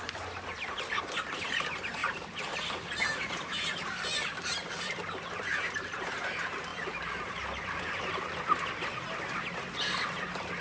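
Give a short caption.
A large flock of month-old broiler chickens, about a thousand birds, calling together: many short overlapping calls merge into a continuous din.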